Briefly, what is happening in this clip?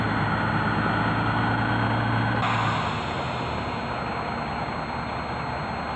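A motor or engine running steadily with a low hum, its pitch stepping down a few times.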